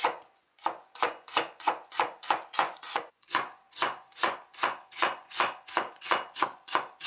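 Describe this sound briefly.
Chef's knife cutting a raw potato on a cutting board.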